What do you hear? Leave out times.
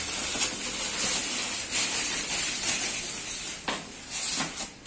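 Foam packing sheet and bubble wrap rustling and crinkling as they are pulled off new motorcycle body parts by hand.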